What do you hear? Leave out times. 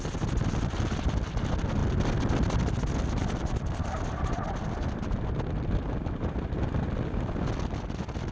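BMW F10 535i's turbocharged inline-six running hard through an autocross lap, mixed with heavy wind buffeting on the microphone.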